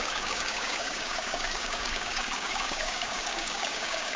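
Small, shallow rocky stream flowing steadily over stones, a continuous wash of running water.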